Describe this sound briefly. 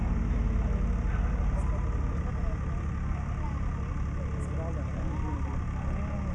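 A steady low hum with a thin steady tone above it, under the indistinct chatter of many voices.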